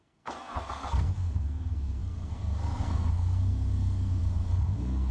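Peugeot 205 Rallye's 1.9-litre four-cylinder engine starting about half a second in and settling into a steady idle, heard from behind the tailpipe through its newly fitted exhaust header, which replaced a cracked one.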